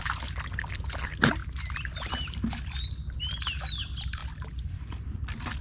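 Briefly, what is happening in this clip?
Rubber boots squelching and splashing through soft mangrove mud and shallow water with each wading step.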